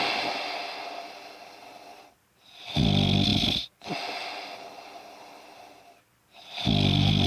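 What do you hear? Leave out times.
Loud, regular snoring.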